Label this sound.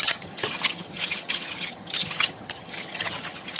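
clay handling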